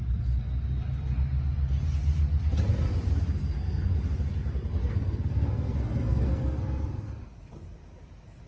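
Detroit Diesel 8V71 two-stroke V8 diesel idling with a steady deep rumble, which stops abruptly about seven and a half seconds in.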